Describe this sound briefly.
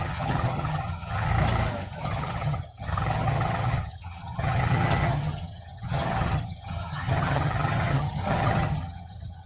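Diesel tractor engine running hard under load while hauling a loaded tipping trolley, its rear wheel digging into the soil.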